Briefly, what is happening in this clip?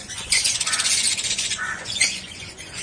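A flock of small parrots, lovebirds and parakeets, chirping and chattering in an aviary, with many short high calls overlapping without a break.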